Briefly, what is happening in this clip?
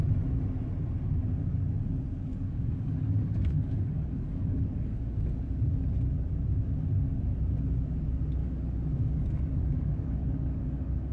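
Car driving: a steady low rumble of engine and road noise with a constant hum running under it.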